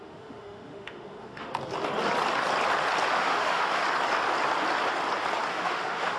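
Audience applauding for a potted ball at a pool table. It starts about two seconds in, just after a couple of sharp clicks of the cue and balls, and fades away near the end.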